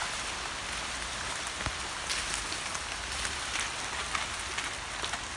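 Light rain falling: a steady soft hiss dotted with scattered faint ticks of drops.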